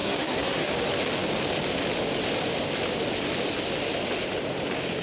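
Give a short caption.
Trail motorcycle engine running steadily, mixed with rushing wind noise on the microphone.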